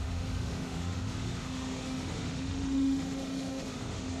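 Volvo EC220 excavator's diesel engine and hydraulics running under load, heard from inside the cab, as the bucket lifts a load of wet sand out of the water and swings. A steady drone that swells briefly about three seconds in.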